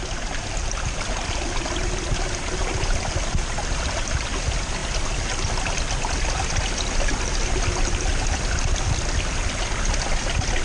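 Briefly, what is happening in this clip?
Shallow creek water trickling over rocks.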